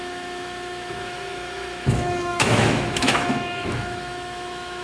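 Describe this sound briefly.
Associated Pacific die-cutting press running with a steady hum.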